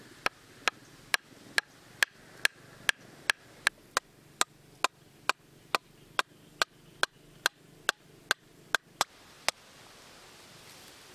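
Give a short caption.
A cleaver striking the top of a PVC pipe to drive it into riverbank mud.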